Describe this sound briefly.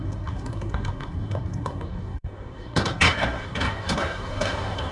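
A wooden spoon stirs thick tomato sauce in a pot, with small soft clicks over a steady hum. After a cut, a metal baking tray and wire oven rack clatter and scrape in several sharp knocks.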